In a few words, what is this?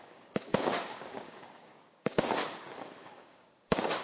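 fireworks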